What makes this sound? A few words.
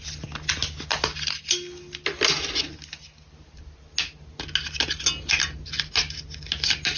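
remote control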